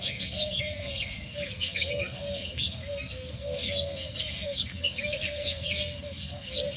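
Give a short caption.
A dense chorus of many small birds chirping and twittering without a break, with a steady wavering chatter of lower bird calls underneath.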